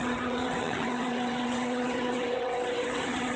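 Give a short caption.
Biogas-fuelled generator engine running steadily with a loud, even hum.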